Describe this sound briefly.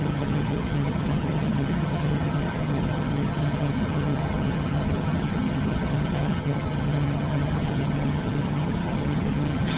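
Steady low rumble of a car's engine and tyres on the road, heard from inside the moving car's cabin, with a few brief clicks.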